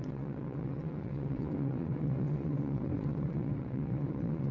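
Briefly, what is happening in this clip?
Steady low rumble of a car's road and engine noise heard from inside the moving car's cabin, with a faint hum.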